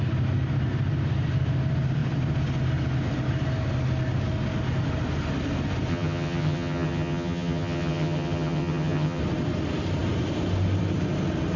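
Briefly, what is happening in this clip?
Norfolk Southern freight train passing, led by several diesel-electric locomotives.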